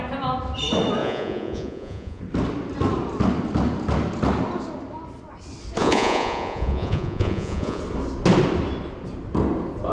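Squash rally: a run of sharp, irregularly spaced ball strikes off racquets and the walls, echoing in the court. The loudest strikes come about five and a half and eight seconds in.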